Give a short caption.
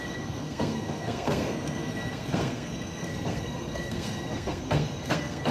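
LHB passenger coaches rolling slowly past as the train pulls out, with a steady rumble and irregular sharp clacks of the wheels over rail joints.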